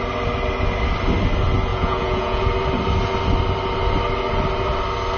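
Small pan-type concrete mixer running steadily: its drive motor hums with constant tones while the rotating paddle arms churn through damp concrete mix in the steel drum, giving a rough, uneven grinding rumble.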